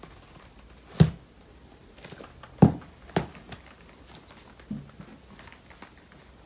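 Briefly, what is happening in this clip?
Black platform boots with chunky block heels stomping on a hard floor while squashing small clay figures.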